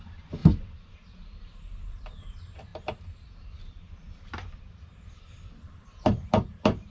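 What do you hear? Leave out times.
Sharp knocks on a wooden shelf unit being fitted into place overhead.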